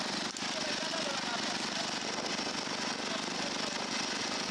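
Riding lawnmower engine running steadily, with a rapid, even pulsing beat. A sharp click comes about half a second in.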